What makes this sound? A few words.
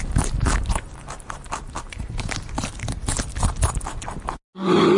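cat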